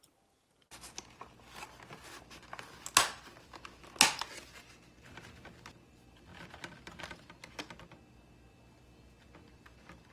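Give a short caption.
Kitchen handling sounds while asparagus is prepped on a wooden cutting board: a clear plastic produce container clicking and crackling, and spears, knife and peeler set down with irregular sharp knocks.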